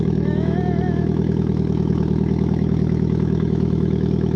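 Old small tractor's engine chugging steadily as it drives along, with an even, fast pulse and no change in speed.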